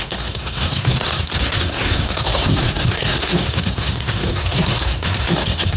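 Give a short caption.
Dry leaves, grass and twigs rustling and crackling as piglets trot and root through forest leaf litter.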